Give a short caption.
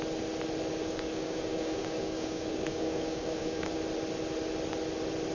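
Small helicopter in low-level flight, heard from inside the cockpit: a steady, even rushing noise with a steady hum of several low tones underneath.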